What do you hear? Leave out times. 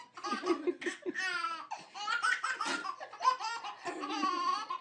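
Baby laughing hard in a long run of high-pitched belly laughs, one burst after another with short gasps between.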